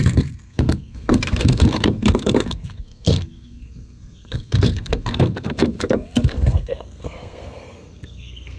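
Irregular knocks, clatters and thumps on a small fishing boat's deck and hull while a small bass is reeled in and landed, with one sharp knock about three seconds in; they die away in the last couple of seconds.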